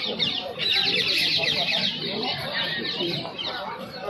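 A flock of birds chattering, many short chirps overlapping at once, thickest in the first half and thinning toward the end, over a murmur of distant voices.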